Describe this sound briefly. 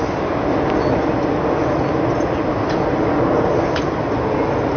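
Steady outdoor background noise, a low even rumble with no distinct source.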